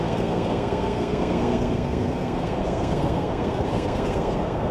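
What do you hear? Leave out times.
Motorcycle engine running at steady cruising speed, mixed with a constant rush of wind on the microphone; the engine pitch drifts slowly up and down with small changes in throttle.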